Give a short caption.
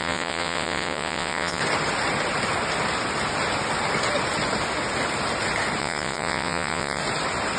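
Heavy rain mixed with hail pelting the ground, a dense steady hiss with faint ticks of hailstones.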